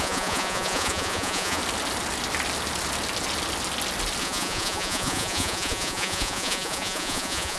Siegburg, Deutschland - Starkregenschauer / Heavy rain
Starker Regenschauer in Siegburg auf dem Markt unter der Markise eines Cafés.
Heavy rain in Siegburg on the market under the awning of a café.